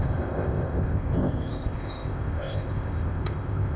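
Riding noise from a moving motorcycle: a steady rumble of wind and road noise on the action camera's microphone. A few short high-pitched squeals come through over it.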